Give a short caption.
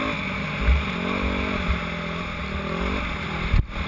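Dirt bike engine revving up and down as it is ridden over a bumpy trail, with wind buffeting the helmet-mounted microphone and occasional knocks from the bumps.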